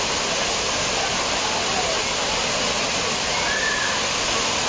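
Courtallam Main Falls, a tall waterfall, pouring steadily onto the rocks and bathing area: a loud, even rush of water that never lets up.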